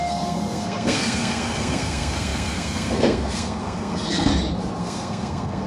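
Tobu 10030 series electric train heard from inside the car while running: a steady rumble of wheels and traction motors with a faint motor whine. A few brief, louder knocks come through, about 1, 3 and 4.5 seconds in.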